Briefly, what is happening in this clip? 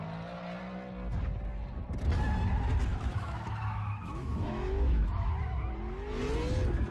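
A car engine revving hard, its pitch climbing and wavering, with tires squealing and skidding over a deep engine rumble.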